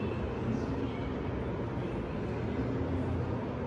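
Steady background noise of a large indoor exhibition hall: an even low rumble with faint, indistinct voices in the distance.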